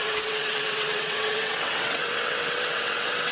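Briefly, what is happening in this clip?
Canister vacuum cleaner running steadily, a motor whine over a rushing noise. Its pitch creeps up slightly.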